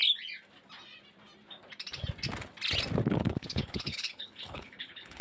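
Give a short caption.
A flock of caged budgerigars chattering and squawking in a dense, continuous stream of high chirps, with several short bursts of wing flapping as birds flutter about the cage.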